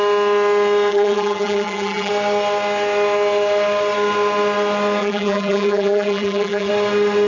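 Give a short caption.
Kupfermühle 60 four-sided planer-moulder running with no workpiece fed: its motors and cutter spindles give a steady hum that holds one pitch.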